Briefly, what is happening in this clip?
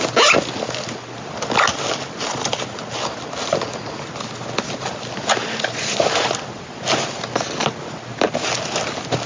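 Handling a Coach signature chambray tote with leather trim: quiet, intermittent rustles and scrapes of fabric and leather, with zipper pulls on the inside zip pocket.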